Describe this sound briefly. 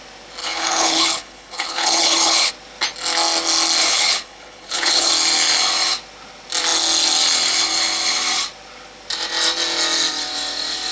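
A high-speed-steel spindle roughing gouge cuts a wooden spindle blank spinning on a wood lathe at about 2,500 rpm.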